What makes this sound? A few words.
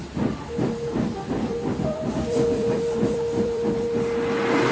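steam locomotive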